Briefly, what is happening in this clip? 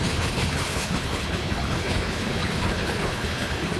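BNSF grain train of covered hopper cars rolling past close by: a steady rumble with the clatter of steel wheels on the rails.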